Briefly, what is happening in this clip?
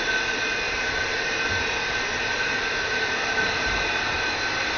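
Steady machinery hum of a working whisky distillery still house, with a constant high whine running through it. A few faint, brief voices are heard now and then.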